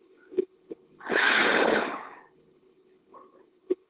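A singer's loud breath into the microphone between sung lines, starting about a second in and lasting about a second.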